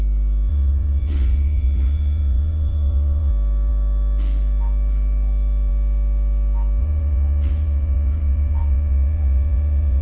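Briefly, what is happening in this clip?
Loud, steady electrical mains hum, a deep drone with a ladder of higher overtones.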